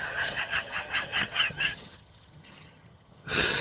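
A man's soft, breathy laughter: a run of short exhaled pulses, about four a second, dying away after about two seconds, with a faint breath near the end.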